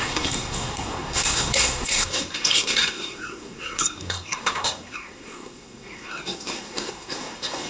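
Steel ladle clinking and knocking against steel pots and bowls as batter is scooped, with two sharp knocks about one and a half seconds in, then quieter scattered sounds.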